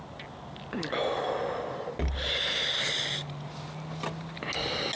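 A beer glass set down with a thump on a wooden table about two seconds in, followed by a long breathy exhale after a swallow of beer. Near the end a fork clinks sharply on a plate a few times.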